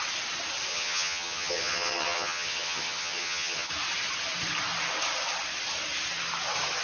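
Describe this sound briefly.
Steady hiss of running water, with a few faint taps.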